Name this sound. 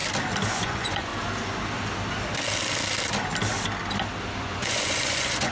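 sewing machine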